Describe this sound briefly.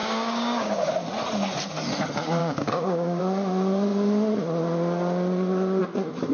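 A succession of small rally cars at full throttle on a tarmac stage: each engine revs up and drops back again and again through the gear changes as the car passes, with tyres squealing in the corners.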